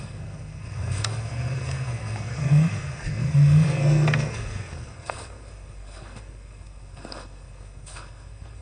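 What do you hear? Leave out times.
Full-size Ford Bronco's engine running at a steady low rumble.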